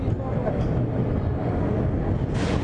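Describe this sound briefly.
Schwarzkopf steel roller coaster train running at speed along its track, with a steady loud rumble of wheels on steel rails and constant clattering.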